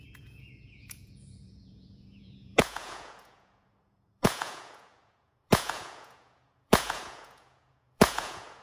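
Five shots from a North American Arms .22 Long Rifle mini revolver, fired pretty quick, about one and a half seconds apart. The first comes about two and a half seconds in, and each sharp crack trails off in a short echo.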